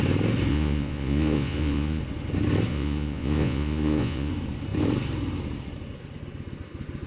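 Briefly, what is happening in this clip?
2000 Harley-Davidson Road King's fuel-injected Twin Cam 88 V-twin running through its factory exhaust with fishtail tips: a lumpy idle.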